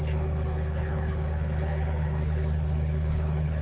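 Diesel engine of a brush-clearing machine running steadily, a constant low drone heard from its cab.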